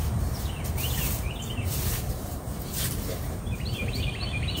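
Small songbirds chirping in two short bouts, one about a second in and one near the end, over a steady low outdoor rumble, with scattered sharp crackles or knocks between them.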